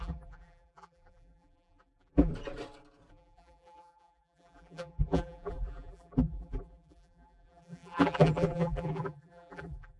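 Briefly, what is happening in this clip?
Wooden door panels of a small timber cabin being unlatched and swung open, with footsteps.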